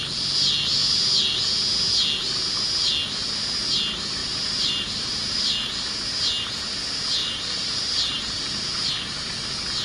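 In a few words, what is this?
insect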